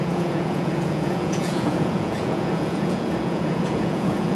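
Steady hum and rumble inside the cabin of a TTC Flexity Outlook streetcar on the move, with a constant low drone and a faint click or two.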